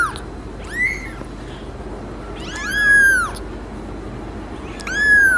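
Very young kitten mewing: four high-pitched meows about two seconds apart, each rising and then falling in pitch.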